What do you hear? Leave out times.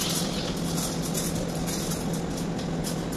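Gemilai espresso machine running.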